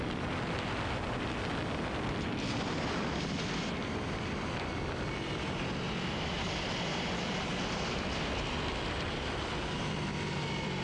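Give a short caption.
Aprilia sport motorcycle riding at speed on a wet road: the engine runs with its pitch drifting up and down, under a steady, loud rush of wind over the microphone.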